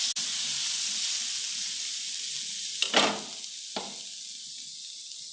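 Onion-tomato masala sizzling in hot oil in a non-stick frying pan as it is stirred with a spatula. There is a brief louder burst about three seconds in and a click a second later, and the sizzle is quieter after that.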